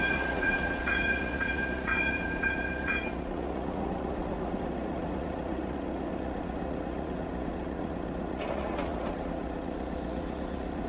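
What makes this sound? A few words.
crossing bell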